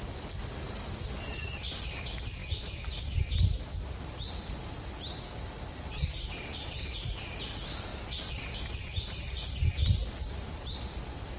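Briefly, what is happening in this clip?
Outdoor ambience of insects and birds: a steady high-pitched insect whine.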